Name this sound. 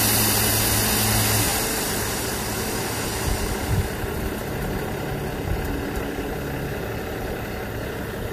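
dump truck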